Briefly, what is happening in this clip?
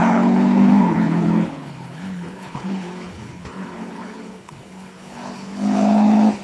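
Renault Clio RS Cup race car's four-cylinder engine revving hard, its pitch climbing and dropping again and again as it accelerates, shifts and lifts between the cones.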